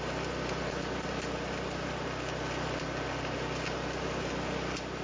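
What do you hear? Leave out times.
Overhead stick welding with 7018 rod.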